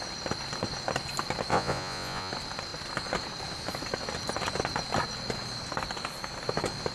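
A steady high-pitched insect drone, with scattered irregular soft clicks and taps over it, the sharpest about five and a half seconds in.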